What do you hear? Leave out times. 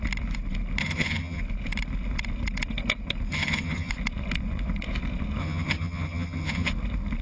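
Mountain bike ridden over a rough, rocky and grassy trail, heard through an action camera riding along: a steady, loud wind rumble on the microphone with constant rattling and knocks from the bumpy ground.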